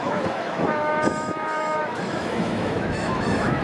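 A vehicle horn honks once, a steady held note lasting about a second, with people talking in the background.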